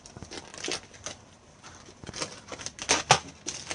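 Plastic packaging being handled and pulled open by hand: a run of light crinkles and crackles that grows louder and busier about three seconds in.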